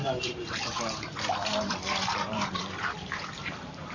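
Footsteps wading through floodwater, the water splashing and sloshing quietly with each step.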